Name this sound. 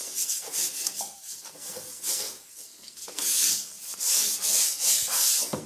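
scrubbing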